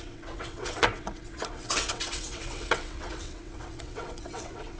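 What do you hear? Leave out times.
Hand work on a single-pole light switch with a screwdriver.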